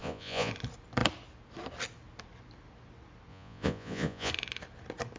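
Toco toucan's bill knocking and scraping against the inside of an empty cardboard box: a string of irregular taps and scuffs, the sharpest a little over a second in and just before four seconds, with a short fast rattle about four and a half seconds in.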